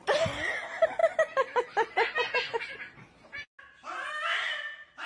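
A person laughing hard in a quick run of bursts, about five a second. Then a cat yowls loudly twice as gloved handlers hold it down for an examination.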